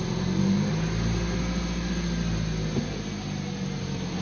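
Toyota Celica seventh-generation engine running steadily at idle through its newly refitted exhaust, the joint between the intermediate and rear sections back in place; it sounds much smoother.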